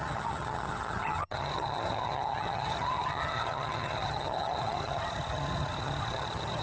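Distant children shouting and screaming outdoors, heard as scattered faint yells. A steady high whine starts after a brief dropout about one and a half seconds in, and a short low rumble comes about five and a half seconds in.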